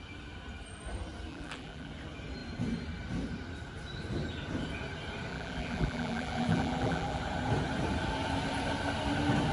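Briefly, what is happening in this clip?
A JR East 209 series electric train pulls away and accelerates. Its motor whine climbs steadily in pitch, and the rumble of wheels on rail grows louder as the cars pass close by.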